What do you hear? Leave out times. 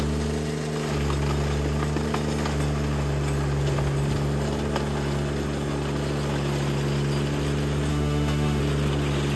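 Ventrac 4500Z tractor's engine running steadily under load, with a rough scraping hiss over it as its front toothed rotor attachment grinds into the gravel drive.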